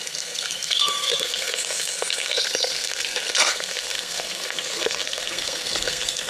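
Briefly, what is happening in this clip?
Cooking pot frying over a fire.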